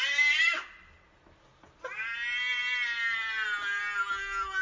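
A cat meowing in drawn-out calls. A rising call breaks off within the first second, then after a short pause comes a long call of about three seconds that slowly falls in pitch.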